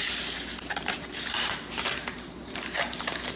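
Plastic food tray and its plastic bag being handled: a short crinkling rustle, then several sharp clicks and crackles, the loudest about one and a half seconds in.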